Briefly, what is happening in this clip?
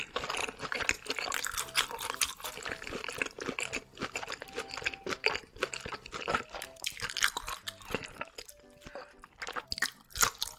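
Close-miked chewing of red sea bream: dense, wet, clicky mouth sounds with light crunches.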